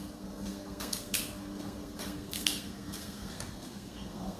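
Crisp snaps of kangkong (water spinach) stems being broken off by hand, about six scattered sharp clicks over a steady low hum.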